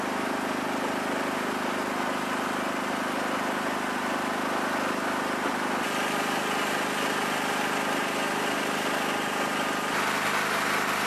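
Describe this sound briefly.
Duck boat's motor running steadily under way, a constant low engine hum.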